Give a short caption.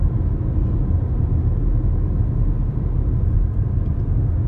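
Steady low road and engine rumble heard inside the cabin of a moving car, with a faint steady hum on top.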